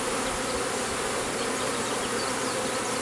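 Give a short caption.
Honeybee swarm buzzing steadily, many bees in the air around a swarm trap as the swarm moves into it.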